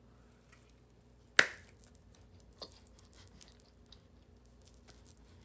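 Eating sounds close to the microphone: one sharp, loud bite-snap about one and a half seconds in, then a few faint chewing clicks as a McDonald's sandwich is eaten.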